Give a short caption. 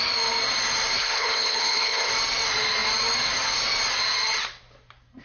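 Drill-driven roto brush spinning against a ski base, polishing in paraffin base wax.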